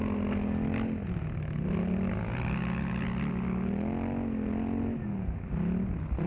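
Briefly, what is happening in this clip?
Polaris Scrambler XP1000 quad's twin-cylinder engine under race throttle, revving up and dropping back again and again.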